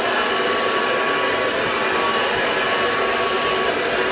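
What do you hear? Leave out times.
Handheld hair dryer running steadily, blowing on long hair to straighten it, with a thin whine that drops out and comes back.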